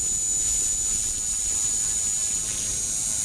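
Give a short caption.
Micro RC helicopter (E-flite Blade mCP X with an HP05 brushless main motor) running in flight, heard from the camera mounted on it: a steady high motor whine with a lower hum and rotor whir.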